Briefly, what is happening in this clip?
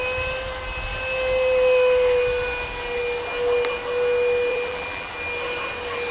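64 mm Starmax electric ducted fan of a FreeWing F-35 Lightning II RC jet whining steadily in flight, a high tone with overtones.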